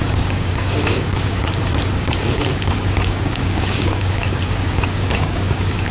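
Cat licking a tuna churu paste treat off a paper plate: quick, irregular wet tongue clicks, several a second, over a faint steady low hum.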